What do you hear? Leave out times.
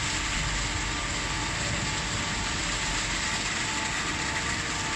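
Automatic car wash at work: rotating brushes scrubbing a car body with water spraying and splashing, a steady mechanical whirring hiss.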